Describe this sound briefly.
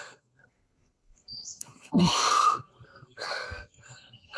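A man breathing hard through cobra push-ups.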